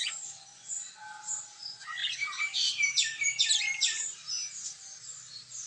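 A flock of budgerigars chattering and chirping, many short high calls overlapping, busiest from about two seconds to four and a half seconds in.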